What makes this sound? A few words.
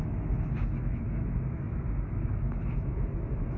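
car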